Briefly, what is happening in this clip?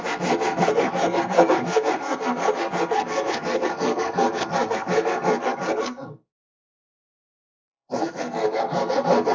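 Hand saw cutting through a wooden board in fast, even strokes.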